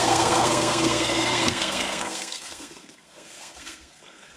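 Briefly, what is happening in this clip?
Belt-driven power sprayer piston pump running steadily, its motor hum mixed with a rush of water, working properly again after a freeze-damage repair.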